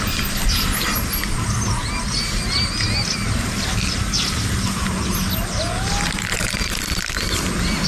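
Small birds chirping and calling repeatedly over an open rice paddy, with short rising and falling notes scattered throughout. About six and a half seconds in there is a brief burst of rapid clicking lasting roughly a second.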